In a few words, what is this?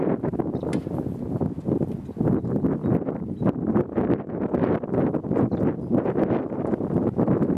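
hay mower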